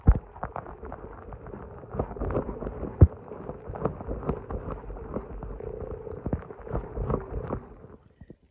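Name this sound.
stream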